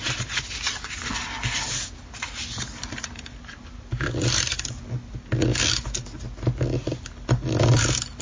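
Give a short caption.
Cardstock pieces handled and slid against each other and across a craft mat.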